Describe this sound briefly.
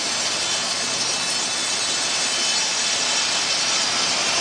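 Large sawmill band saw cutting lengthwise through a teak log on a moving carriage: a steady, loud sawing noise of blade through wood.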